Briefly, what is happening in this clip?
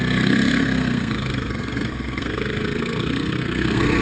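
Yamaha TW200's single-cylinder four-stroke engine running at low trail speed.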